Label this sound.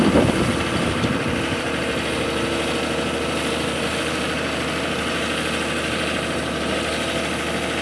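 tractor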